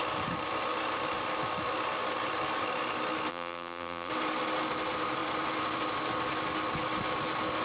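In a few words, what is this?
milling machine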